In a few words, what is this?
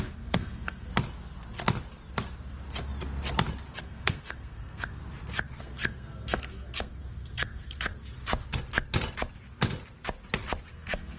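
cleaver chopping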